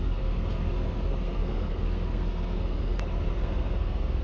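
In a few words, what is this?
truck engine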